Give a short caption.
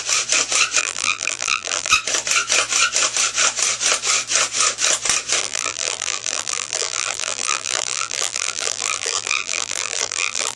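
Bow drill worked hard: a wooden spindle spun back and forth in a fireboard by a bow strung with zip ties, squeaking on every stroke.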